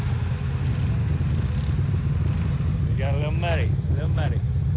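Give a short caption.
Can-Am Maverick X3 engine running.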